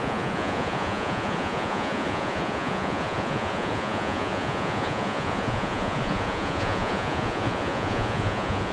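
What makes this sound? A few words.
river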